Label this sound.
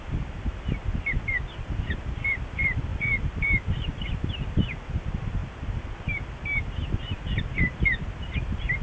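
falcon chick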